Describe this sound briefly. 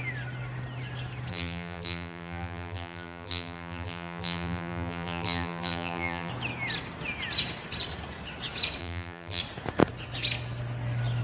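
Small birds chirping busily.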